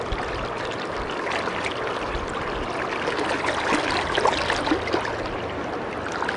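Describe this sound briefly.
Shallow river current rippling and gurgling steadily around a wading angler's legs.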